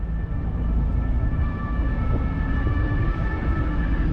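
Wind and road rumble on the microphone of a camera riding on a moving bicycle. Over it runs a steady high whine of several overlapping tones.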